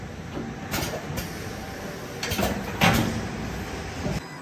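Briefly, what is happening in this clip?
Battery-cell conveyor of an OCV testing station running, with a series of sharp mechanical knocks and clacks as prismatic cells are set down and carried along toward the voltage and resistance test pins.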